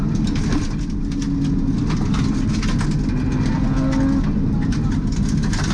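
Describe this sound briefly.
Subaru rally car heard from inside the cabin at full stage pace: the engine's pitch climbs and drops again and again as it accelerates and shifts through the gears. Underneath runs a constant roar of tyres on gravel, with stones clicking against the car.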